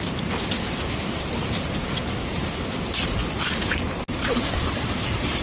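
Dry fallen leaves crunching and rustling underfoot, with a few crackly bursts near the middle, over a steady outdoor background noise.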